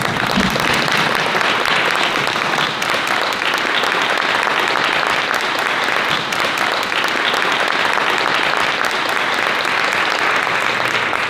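Audience applauding: dense, steady hand-clapping that begins to tail off near the end.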